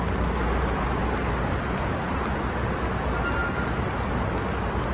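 Steady city traffic noise: a constant low rumble with no single event standing out.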